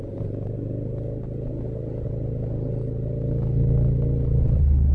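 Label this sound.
motorcycle engine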